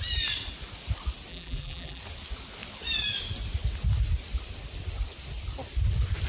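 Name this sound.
bird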